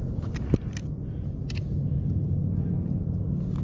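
Climbing rope being handled while tying a catastrophe knot: light rope rustles and small gear clicks, with one knock about three-quarters of a second in, over a steady low rumble.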